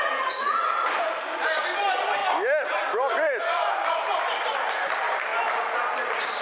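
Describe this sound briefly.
Basketball game on a hardwood court: the ball bouncing on the floor and sneakers squeaking.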